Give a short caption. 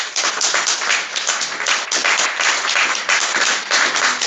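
A small audience applauding, many hands clapping at once in a dense, uneven patter; it starts abruptly a moment in.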